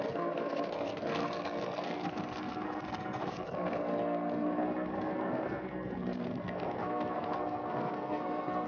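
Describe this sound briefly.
Yamaha R1 sportbike's inline-four engine pulling hard at speed, with wind noise rushing over the onboard mic.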